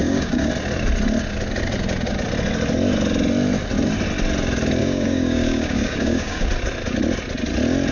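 Dirt bike engine revving in short bursts as the throttle is worked on a rough trail, its pitch climbing and dropping again about once a second, with the bike clattering over the ground. Near the end the revs settle lower.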